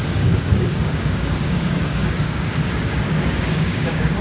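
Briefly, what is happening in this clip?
Steady low rumble of a DART light rail train running, heard from inside the passenger car.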